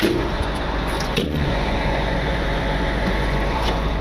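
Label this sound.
chain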